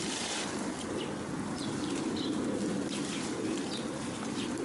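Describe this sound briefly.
Hens foraging in grass and dry fallen leaves: many light pecks and rustles over a soft, low, uneven murmur.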